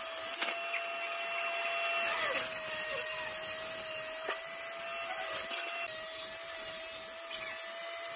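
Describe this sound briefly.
Power wood planer running, its cutterhead shaving boards as they feed through: a steady high machine whine under a continuous rushing, hissing cut, with a few abrupt breaks and changes in the noise.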